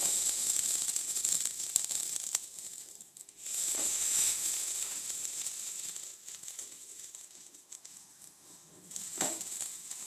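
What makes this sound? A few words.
sizzling oil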